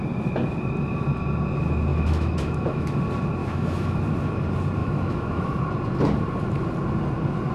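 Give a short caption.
Cabin noise of an Incheon Airport Maglev UTM-03 train running along its guideway.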